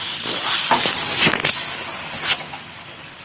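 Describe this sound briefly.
Ghee-coated stuffed paratha sizzling on a hot iron tawa.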